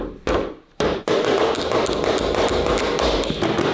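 A children's toy drum being beaten: a few separate hits, then from about a second in a fast, dense run of strikes.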